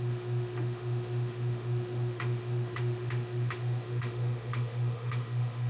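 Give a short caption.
Toaster oven running during reflow soldering.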